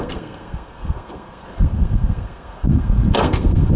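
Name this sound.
engine parts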